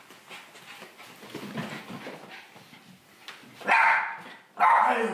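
Boston terrier barking excitedly in play: three loud, sharp barks, the first about three and a half seconds in, after a quieter stretch.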